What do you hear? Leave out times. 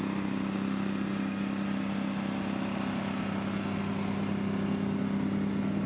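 Antique farm tractor engine pulling a weighted stone boat.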